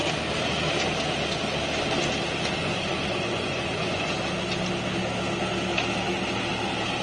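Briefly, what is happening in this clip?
Tractor diesel engine running steadily under load as it drives a rear-mounted rotavator through wet paddy mud.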